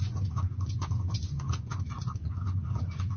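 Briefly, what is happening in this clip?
A knife cutting into crisp green capsicums (bell peppers) to remove the stalks and seed cores, making many short crunchy snicks and clicks against a steel plate, over a steady low hum.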